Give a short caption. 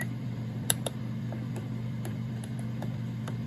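Audio from a homebrew SSB receiver while its VFO is tuned quickly up toward the 40 m band: a steady low hum and hiss with scattered sharp clicks and a few brief whistles, and no station voices. The 80 m bandpass filter is still switched in.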